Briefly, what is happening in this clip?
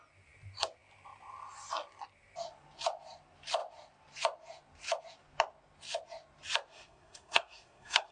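Kitchen knife chopping celery stalks on a cutting board. It opens with a couple of crunchy cuts.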